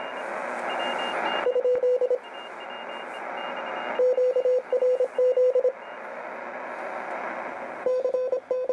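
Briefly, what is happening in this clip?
SBE SB-36 HF transceiver receiving on the 20-metre band: a steady hiss of band noise with a Morse code (CW) signal keyed in runs of dots and dashes at one steady pitch, the hiss dipping each time the signal sounds. A fainter, higher-pitched CW signal comes and goes behind it.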